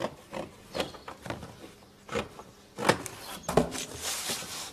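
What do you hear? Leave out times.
Cardboard box being worked by hand into a ramp.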